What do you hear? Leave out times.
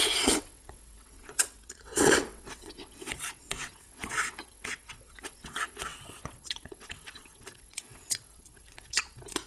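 Close-miked ASMR eating sounds: wet chewing and mouth clicks while eating Alfredo pasta. A few louder mouth sounds stand out.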